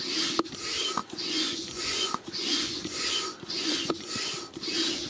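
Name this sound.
hand saw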